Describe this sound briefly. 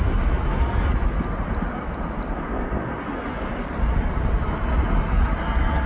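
easyJet Airbus A320-family jet airliner on its takeoff roll and climb-out.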